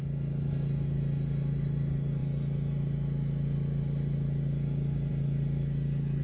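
A small utility vehicle's motor runs at a steady speed while driving along, making an even, unchanging low hum.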